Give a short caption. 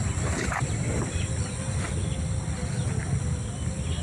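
Outdoor field ambience: a steady high chirring of insects with a few scattered bird chirps over a low rumble.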